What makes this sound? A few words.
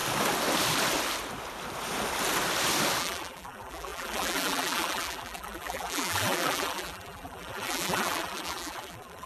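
waves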